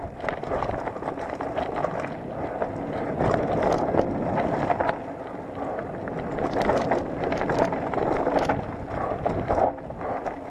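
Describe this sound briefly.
Mountain bike descending a dirt and stony trail: tyres running over dirt and stones, with rattling and clicking from the bike and wind noise on the microphone.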